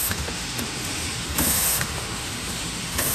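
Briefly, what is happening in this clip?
Automatic bottle filling and capping machine running: a steady mechanical clatter.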